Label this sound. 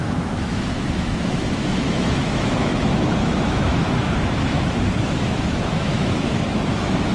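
ocean waves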